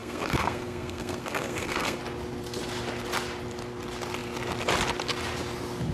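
Thin Bible pages being turned and rustled, in short rustles about once a second, while looking up a passage.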